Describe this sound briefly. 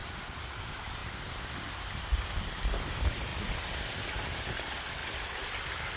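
Small mountain waterfall splashing down a rock face, a steady rush of falling water.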